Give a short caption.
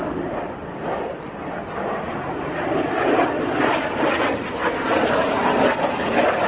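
Radial engines of two North American T-28 Trojan propeller planes droning past overhead in formation, with a steady multi-tone hum, until an abrupt cut to broad rushing engine noise.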